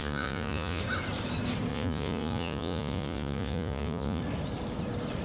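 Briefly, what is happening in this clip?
Outdoor ambience: a steady low rumble with faint bird chirps now and then.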